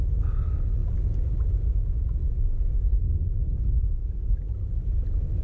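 Wind buffeting the camera microphone over choppy water: a steady low rumble.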